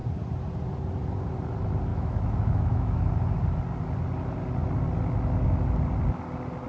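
Cessna 208B Caravan's single turboprop engine running at taxi power: a steady drone over a low rumble, with a few held tones, easing slightly near the end.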